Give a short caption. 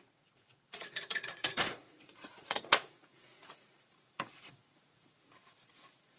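Hobby knife blade scraping along a 3 mm carbon fiber rod in spells of rapid, scratchy strokes, with a few sharp clicks between them.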